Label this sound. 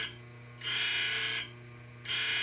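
chain grinder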